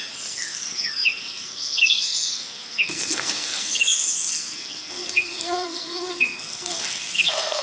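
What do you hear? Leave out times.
Several birds calling with many short, repeated chirps, over a steady high whine, with a few brief knocks.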